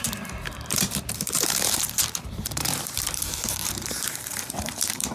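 Clear plastic shrink wrap crinkling and crackling as fingers pick at it and pull it off a cardboard box. There are sharp little clicks throughout and a louder stretch of crinkling about one and a half seconds in.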